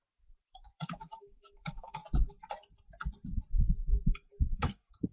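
Computer keyboard being typed on: a quick, irregular run of keystrokes starting about half a second in, some landing as heavier thuds.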